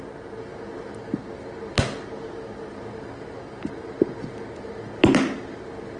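Kitchen utensils knocking against a mixing bowl or jar: one sharp knock about one and a half seconds in and a quick double knock about four and a half seconds in, with a few faint ticks between.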